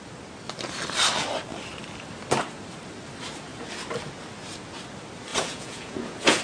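Paper inserts and plastic wrapping being handled and set down on a wooden table: a few brief rustles and light taps, about five in all, with low room noise between them.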